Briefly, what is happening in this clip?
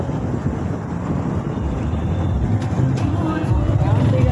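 Motorcycle engine running under a rush of wind on the microphone while riding at about 50 km/h.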